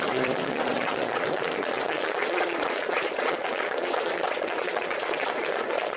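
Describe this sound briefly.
An audience applauding, the cast's last sung notes dying away in the first moments.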